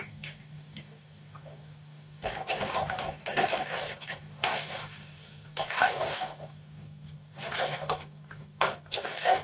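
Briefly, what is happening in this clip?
Spoon stirring a thick beef and curd masala, scraping and knocking against the side of a metal cooking pot.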